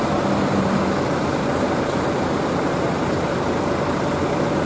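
Road traffic on wet asphalt: a bus and cars driving away, a steady mix of engine hum and tyre noise with no sudden sounds.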